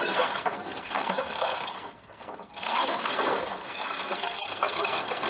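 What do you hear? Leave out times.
Manual chain hoist being worked by its hand chain to lift a load: rattling chain and clicking ratchet.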